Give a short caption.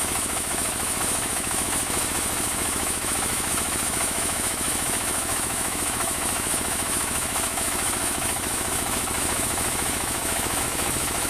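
Portable band sawmill running steadily, its engine and spinning band wheel making a continuous loud mechanical noise with a steady high hiss over it.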